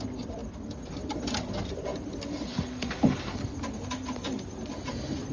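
Inglizi owl pigeons cooing low and drawn-out in a wooden loft, with scattered sharp clicks and taps.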